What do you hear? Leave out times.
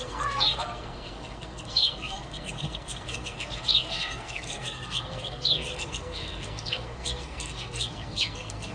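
A foraging flock of California quail calling, with many short high chirps and soft low clucks throughout.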